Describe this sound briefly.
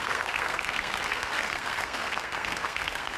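Concert audience applauding, with scattered cheers, as a tune ends.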